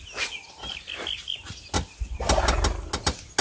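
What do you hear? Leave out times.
Small birds chirping in short repeated phrases, with scattered clicks and knocks.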